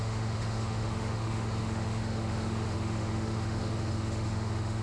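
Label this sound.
gyroplane engine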